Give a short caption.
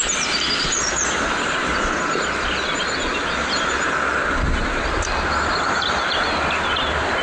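Steady outdoor rush of the river and breeze.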